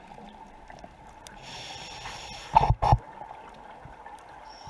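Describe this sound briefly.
Scuba diver breathing through a regulator underwater.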